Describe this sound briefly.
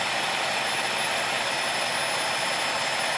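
Fire trucks' diesel engines running steadily, an even engine noise with a faint high whine.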